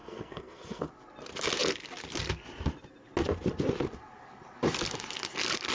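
Packaging being opened by hand: a cardboard trading-card box handled and torn open in irregular rustles and sharp tears, then a foil bag crinkling near the end.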